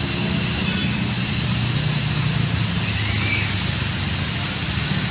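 Steady low mechanical hum over an even background hiss, unchanging throughout.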